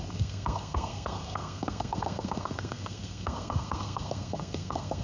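Mouth-made imitation of water drops dripping from a ceiling: a quick, irregular run of short rising plips, several a second, made close to a microphone.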